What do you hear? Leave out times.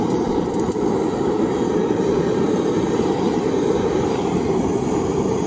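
Handheld butane gas torch burning steadily, its flame played onto lump charcoal to light it. It makes a loud, steady rushing noise.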